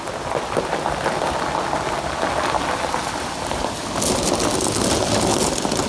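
Club Car golf cart rolling over a gravel driveway, its tyres crunching and popping on the stones, growing louder as it comes close about four to six seconds in.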